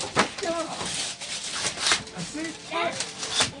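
Indistinct voices of several people talking, with a few brief sharp clicks or rustles.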